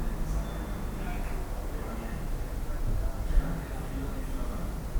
apro la noce - shes sleeping
shes sleeping, open windows, the wind bells ringing...